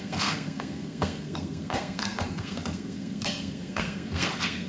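Slime being pressed and poked on a table: faint, irregular small clicks and pops, about two a second at most, over a low steady hum.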